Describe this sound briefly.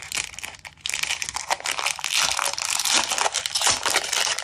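Foil wrapper of a FIFA 365 trading-card booster pack being torn open and crinkled by hand: a busy run of crackling and tearing.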